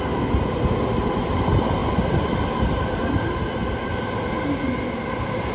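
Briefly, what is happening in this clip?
Tokyo Metro Tozai Line electric train pulling out of an underground station: its motors whine in several tones that rise in pitch as it picks up speed.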